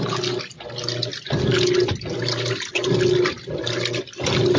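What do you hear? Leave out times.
Electrolux LAC 12 top-loading washing machine agitating on its turbo program.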